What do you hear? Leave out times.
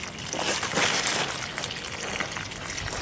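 Water running from a garden hose and pouring into standing water in an irrigation furrow.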